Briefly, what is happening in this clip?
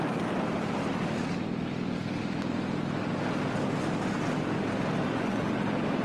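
Motorcycle engine running steadily at riding speed, under a heavy rush of wind on the microphone.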